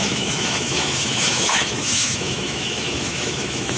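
High-pressure washer jet spraying the van, a steady hiss of water that strips off oily grime. The spray gets louder for a moment about one and a half to two seconds in.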